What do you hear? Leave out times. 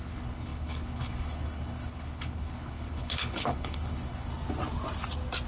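Tarot cards being shuffled and handled: scattered sharp card snaps and flicks.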